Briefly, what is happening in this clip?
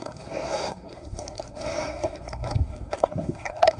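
Rottweiler chewing a chicken foot right at the microphone: irregular crunches and bites.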